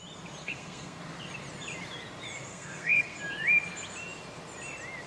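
Birds singing and calling, many short chirps and whistles, over a faint steady background hiss. Two louder rising whistled notes come about half a second apart, a little past two and a half seconds in.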